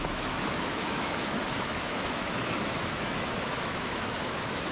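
Chattahoochee River rapids running high: a steady, even rush of water.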